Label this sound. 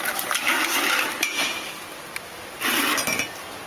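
Segway crash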